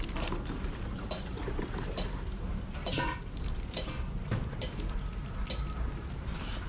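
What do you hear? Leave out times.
A stiff hand brush scrubbing the copper fin core of a truck radiator, heard as two long stretches of rapid rubbing strokes. A steady low rumble runs under it.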